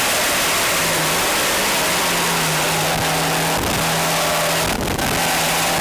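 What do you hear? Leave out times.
Car engine heard from inside the cabin while lapping a race track.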